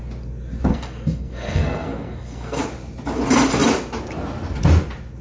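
Scattered kitchen clatter: dishes and utensils being handled, with a louder rattling burst about midway and a knock near the end.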